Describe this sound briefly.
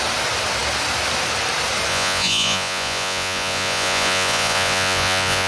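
Boondi (drops of gram-flour batter) frying in hot oil: a steady sizzle, with a few short taps of the perforated ladle.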